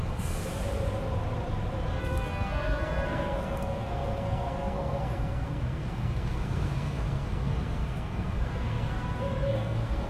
Vitória, Portugal - Cordoaria Garden, Porto
João Chagas Garden - popularly known as the Cordoaria Garden in Porto.
Sounds of seagulls and pigeons eating bread crumbs.
Traffic and the sound of an ambulance.
Zoom H4n
December 2014